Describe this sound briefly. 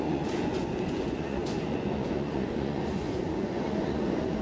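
Stockholm metro C14 train running at speed, heard from inside the car.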